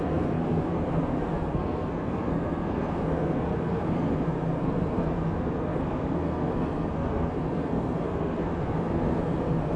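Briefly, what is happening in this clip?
Steady road and engine noise inside a moving car's cabin while cruising, with a constant low hum beneath it.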